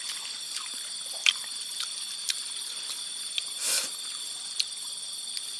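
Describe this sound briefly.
Steady, high-pitched chorus of insects such as crickets, with scattered short knocks and clicks.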